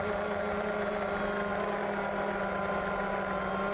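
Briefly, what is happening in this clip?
Motors and propellers of an FPV model aircraft in flight: a steady, loud drone of several held tones that waver slightly in pitch, over a rough low rumble.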